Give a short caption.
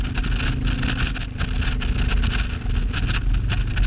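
Cruiser motorcycle engine running steadily at highway cruising speed, under a constant rush of wind noise.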